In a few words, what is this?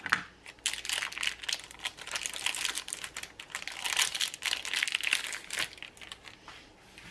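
plastic wrapper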